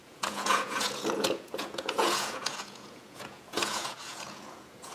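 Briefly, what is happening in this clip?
Small plastic toy pushed and scraped across a tabletop by hand: about five short scratchy rubbing sounds.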